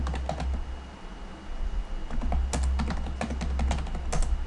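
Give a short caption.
Typing on a computer keyboard: a run of irregular key clicks over a low steady hum.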